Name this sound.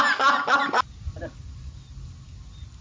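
laughter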